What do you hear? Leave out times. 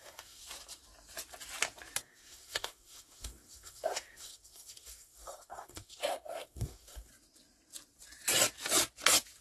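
Paper being torn by hand in a series of short rips to make straight torn edges, with rustling of the paper between them and a couple of low thumps on the table.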